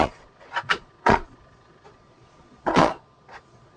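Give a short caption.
Unboxing handling noise: a few short knocks and scrapes as a plastic packaging cover and tray are handled.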